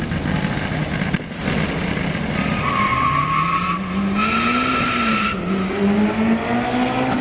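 Car engine accelerating hard down a drag strip, its pitch climbing steadily, dropping at a gear change about five and a half seconds in, then climbing again. A high, steady squeal sounds from about three to nearly five and a half seconds in.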